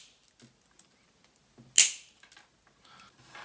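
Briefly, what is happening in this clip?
Wire cutters snipping excess wire on a soldered circuit board.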